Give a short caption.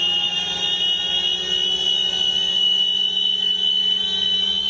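Electric motorcycle giving off a loud, high-pitched whine that rises slowly and steadily in pitch.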